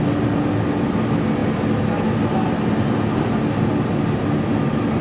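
Steady mechanical hum of a large CNC floor-type horizontal boring mill running, with a constant low drone and no starts or stops.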